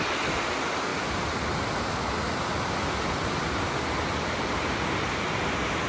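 Steady rushing of water pouring over the weir on the Vltava river, an even, unbroken rush.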